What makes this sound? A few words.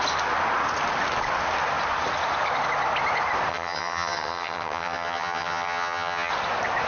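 bird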